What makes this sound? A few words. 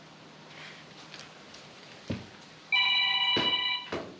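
phone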